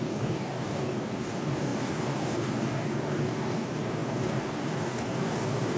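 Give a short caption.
Steady rush of air streaming around a glider's cockpit in flight, an even continuous noise.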